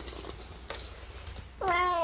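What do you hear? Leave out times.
A domestic black cat gives three short chirping calls, the chattering or 'cackling' a cat makes at something it is watching.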